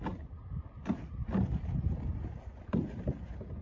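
Five or so irregular knocks and thumps as wrapped mineral specimens are handled and set down inside a large plastic tank, over a low background rumble.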